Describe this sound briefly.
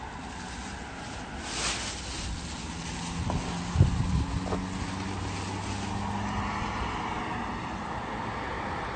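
Plastic trash bags rustling and crinkling as they are handled in a dumpster, over a steady low hum.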